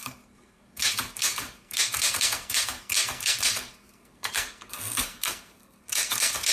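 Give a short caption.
Densmore No. 4 upstrike typewriter being typed on.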